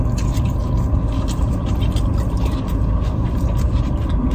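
Steady low rumble inside a parked car's cabin, with faint, irregular clicks of two people chewing crisp taco bites.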